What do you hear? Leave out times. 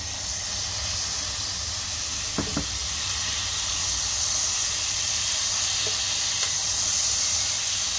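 Butter melting and foaming in a hot frying pan, sizzling steadily.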